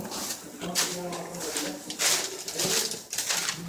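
Footsteps crinkling on plastic drop cloths over the floor, with a sharp crackle a little past halfway. A low, hum-like voiced sound comes about a second in and briefly near the end.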